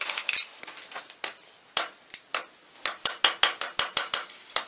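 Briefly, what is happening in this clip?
A small hammer tapping a copper strip on a steel anvil, folding it around a sword blade's tang.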